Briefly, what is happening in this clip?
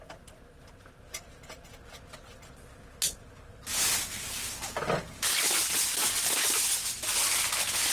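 Aluminium foil handled and crumpled by hand.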